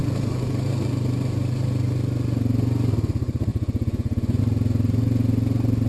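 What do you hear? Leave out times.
Honda Rancher 420 ATV's single-cylinder four-stroke engine running steadily while the quad rolls along a dirt trail.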